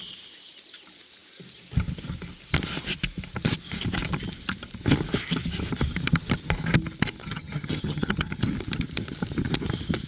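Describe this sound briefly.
Racing pigeons released all at once from a transport lorry's crates.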